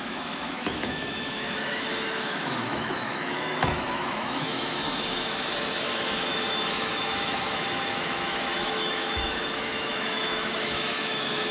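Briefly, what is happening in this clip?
Robot vacuum cleaner running on a hardwood floor: the steady whir of its suction motor and brushes.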